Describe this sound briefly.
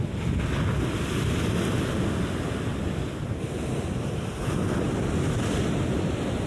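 Sea waves breaking and washing up a pebbly shore.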